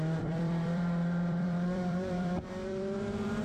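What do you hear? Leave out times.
Drift car's engine held high in the revs, its pitch bobbing up and down continuously with the throttle and dipping sharply a few times, with tyres squealing under wheelspin through the drift.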